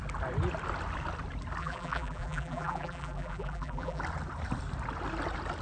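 Small boat's engine running steadily under way, with water washing along the hull and a single sharp knock under half a second in.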